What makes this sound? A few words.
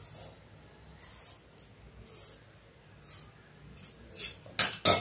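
scissors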